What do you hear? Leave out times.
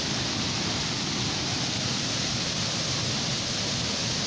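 A waterfall's loud, steady rush of falling water.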